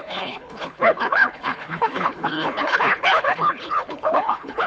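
A chorus of overlapping high creature cries and chatter, each call rising and then falling in pitch, from the film's ape-like Tropi creatures.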